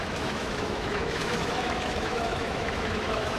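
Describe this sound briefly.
Pool water sloshing and lapping close to the microphone at the edge of an indoor swimming pool, a steady wash of noise in the echoing hall.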